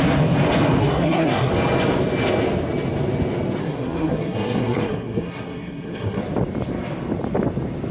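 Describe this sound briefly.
Airbus A320-family twin-engine jet at takeoff power as it lifts off and climbs past. The engine noise is steady and loud, with a high whine that slowly falls in pitch.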